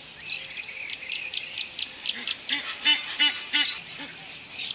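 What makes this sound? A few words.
birds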